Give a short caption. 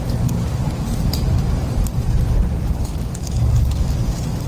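Meat grilling over charcoal in wire grill baskets: a faint sizzle with a few scattered pops and crackles, over a low rumble.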